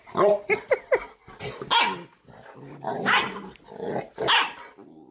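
Cane Corso puppy barking and growling in a rapid string of short calls, the loudest about every second, while play-fighting with an adult dog. It is rough-play drama, not pain: the owner says the mother is not hurting him and he is just being dramatic.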